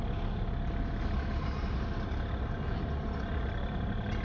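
Heavy engines running steadily, a loud unbroken low rumble with a steady hum over it: the noise of nearby construction works.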